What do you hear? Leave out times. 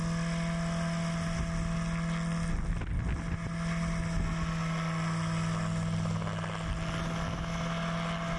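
Homebuilt single-seat helicopter's engine and rotors running steadily at flight power as it hovers just off the ground.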